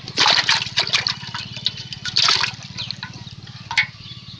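A small fish splashing and thrashing in water inside a metal pot, in two loud bursts about half a second and two and a half seconds in, with lighter splashes between and a sharp knock near the end.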